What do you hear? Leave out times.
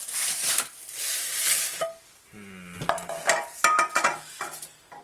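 An aluminium intake manifold flange is rubbed back and forth on sandpaper, about seven long rasping strokes, to flatten the warped sealing face that was leaking vacuum.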